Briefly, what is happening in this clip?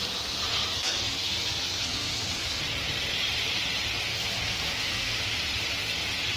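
Chicken pieces sizzling steadily as they fry in oil in a wide metal kadai.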